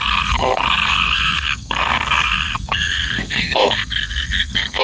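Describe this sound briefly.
Steady chorus of animal calls.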